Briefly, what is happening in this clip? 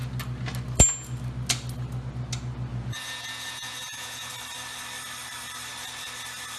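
Milwaukee portable band saw running and cutting through steel square tubing, with a steady whine.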